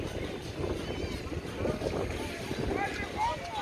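Beach ambience: distant voices of children and other people calling out over a steady rush of wind on the microphone and surf.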